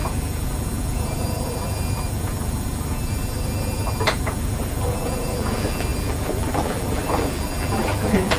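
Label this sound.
room tone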